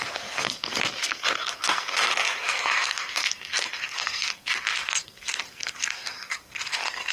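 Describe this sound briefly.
A sheet of paper being crumpled and scrunched by hand close to the microphone: dense, irregular crackling and crinkling that keeps going, with a few sharper snaps.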